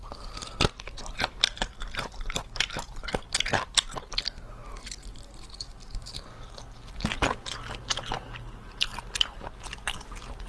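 Close-miked biting and chewing of braised chicken feet, with frequent sharp, irregular clicks and crunches of skin and cartilage.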